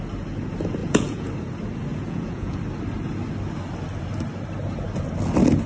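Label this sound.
scissors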